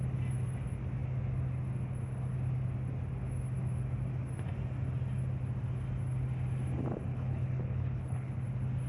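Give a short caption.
A ship's engines give a steady low hum under the rushing of the churning propeller wake at the stern.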